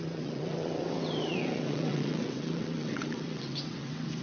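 A steady low hum, like a motor running, with a short high squeak falling in pitch about a second in.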